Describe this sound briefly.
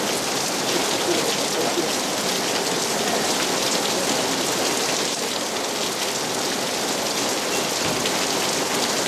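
Heavy rain falling steadily, a dense even hiss of drops without a break.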